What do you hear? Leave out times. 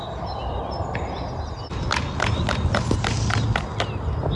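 Outdoor ambience with faint bird chirps and a low wind rumble.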